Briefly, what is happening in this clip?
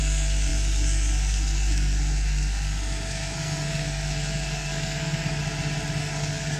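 Puffed snack food extruder line running: a steady machine hum with a low drone and a hiss.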